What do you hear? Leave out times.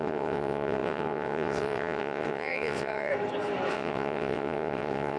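A pack of D Stock Hydro racing outboards, two-stroke engines held at high revs, making a steady multi-toned whine as the hydroplanes race past.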